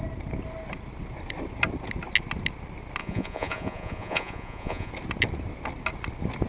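Mountain bike rattling down a rocky dirt trail: many irregular sharp clicks and clatters from the bike over the stones, over a low rumble of tyres and wind.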